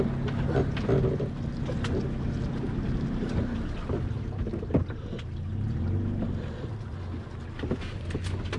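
A tow vehicle's engine running steadily under load, its pitch shifting a few times, as it pulls a kayak on a trailer out of the water up a ramp. The trailer and kayak knock and rattle over the ground.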